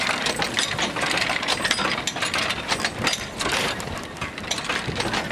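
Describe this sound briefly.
The Steam Elephant replica early steam locomotive working as it hauls its train of wagons past, a busy irregular clanking and clattering of running gear and wheels on the rails over a steady steam hiss.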